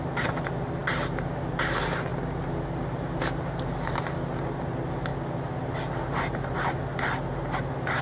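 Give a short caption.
A sharp knife blade slicing through a hanging sheet of lined notebook paper: a dozen or so short, crisp cutting strokes at irregular intervals, with a steady low hum beneath.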